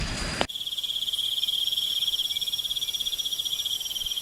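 Steady high-pitched insect trill with a fine rapid pulse. It cuts in abruptly about half a second in, after a moment of mixed outdoor sound.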